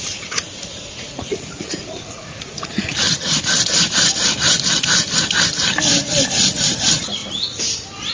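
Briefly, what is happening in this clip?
Stone roller rubbed rapidly back and forth over a flat grinding stone (sil-batta), grinding spices.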